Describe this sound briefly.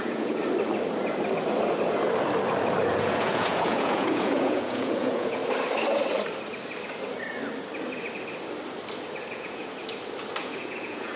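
Outdoor insect buzz, with faint steady high trilling in the background.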